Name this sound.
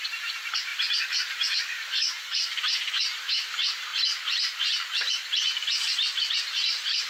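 animal call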